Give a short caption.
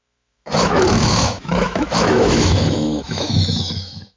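Animal roars of the MGM logo, here over the logo with a crocodile in the ring.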